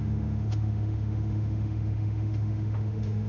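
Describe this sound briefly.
The twin Garrett TPE331 turboprop engines of a BAe Jetstream 32 at takeoff power, heard inside the cockpit as the aircraft lifts off and climbs: a loud, steady low drone.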